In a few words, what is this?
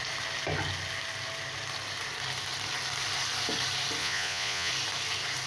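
frying food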